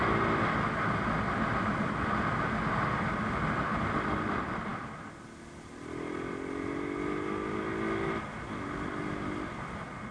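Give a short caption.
Rusi Gamma 200 motorcycle engine pulling under riding wind noise. Its pitch climbs steadily and breaks off at each gear change.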